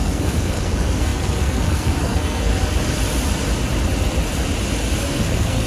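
Chicken broth pouring into a hot cast iron skillet of pork roast and vegetables over a wood fire, sizzling as a steady hiss with a low rumble underneath.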